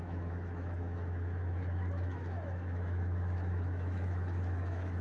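Tour boat's motor running steadily at slow speed, a low even hum.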